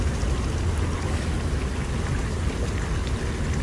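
Water splashing and burbling steadily from small bubbler jets in a shallow pebble-bottomed pool, with a low rumble underneath.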